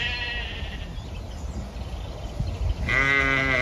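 Zwartbles ewes bleating: one call trails off at the very start, and a second, louder call comes about three seconds in and lasts nearly a second.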